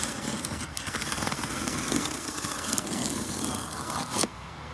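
A scissors blade slitting open a cardboard box along its seam: a continuous rasping scrape with small clicks, which stops abruptly about three-quarters of the way through.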